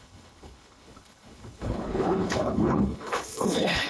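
A Corsair CX750F power supply and its bundle of cables scraping and rustling as they are forced into the bottom of a steel PC case. The sound starts about two seconds in, with a sharp click partway through.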